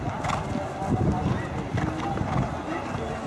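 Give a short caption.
Indistinct chatter of nearby spectators over a steady low outdoor rumble.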